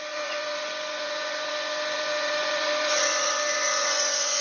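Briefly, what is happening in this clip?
Table saw running steadily.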